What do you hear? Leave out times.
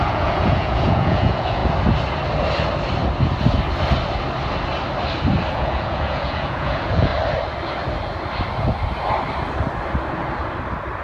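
Jet airliner engines on approach to land.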